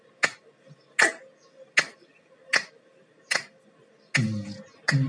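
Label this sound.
finger snap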